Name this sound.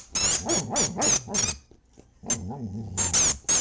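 dog toy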